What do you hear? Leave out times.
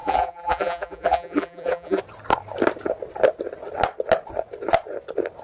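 Close-miked biting and crunching of wet baked-clay pot pieces, with chewing and mouth sounds: a dense, irregular run of sharp crunches.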